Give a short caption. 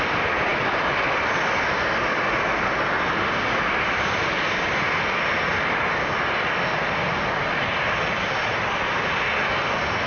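Boeing 737-900 BBJ's twin CFM56-7B turbofan engines at low taxi power, a steady jet whine and rush.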